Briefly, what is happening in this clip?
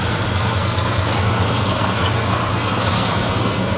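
Heavy diesel engine of earthmoving machinery running steadily, a constant low drone with no clear revving or stops.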